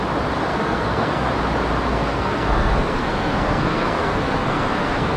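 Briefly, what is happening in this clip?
Steady rush of river water running over stones, an even hiss with no breaks.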